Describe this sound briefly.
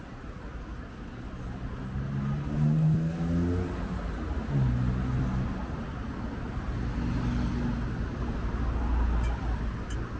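Street traffic.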